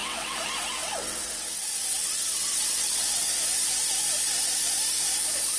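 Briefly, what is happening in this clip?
Air-powered rotary tool with a hub-cleaning abrasive scouring rust off a car's rear wheel hub face around the studs. Its high whine wavers up and down in pitch as it is pressed on and eased off.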